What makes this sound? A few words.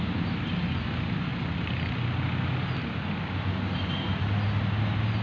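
traffic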